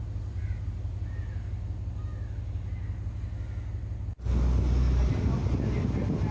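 Tata Marcopolo city bus driving: a steady low engine hum inside the cabin. About four seconds in, a sudden cut brings a louder low rumble with wind buffeting the microphone.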